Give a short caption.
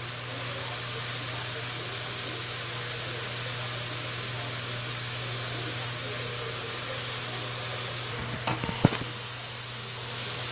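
Hot oil sizzling steadily as coconut-filled kajji kayalu pastries deep-fry in a steel kadai, over a steady low hum.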